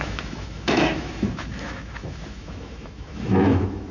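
A few faint footsteps and soft thumps on a wooden parquet floor, one about a second in and a louder one near the end.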